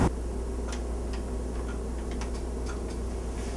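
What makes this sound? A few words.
ticking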